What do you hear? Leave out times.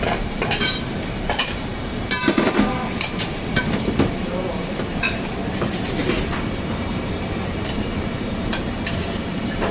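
Commercial kitchen clatter: metal utensils and dishes clinking and knocking at irregular moments over a steady background hum of ventilation.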